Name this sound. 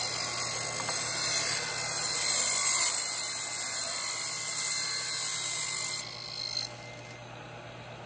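table saw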